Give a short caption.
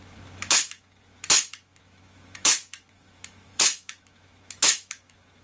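WE Glock 34 gas-blowback airsoft pistol firing 0.2 g BBs on WE gas, about twenty sharp shots with the slide cycling on each.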